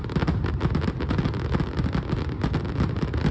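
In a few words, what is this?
fireworks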